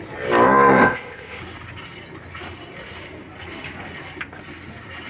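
A cow gives one short, low moo, lasting about half a second, just after the start.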